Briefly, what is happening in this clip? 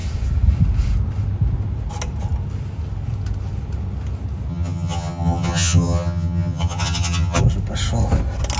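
Ratchet wrench clicking in short runs as a brake caliper mounting bolt is turned out with a socket on an extension.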